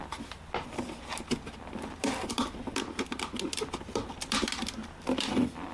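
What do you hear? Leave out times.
Cell pack and wiring of a 100Ah LiFePO4 battery being worked out of its plastic case by hand: irregular clicks, knocks and scraping.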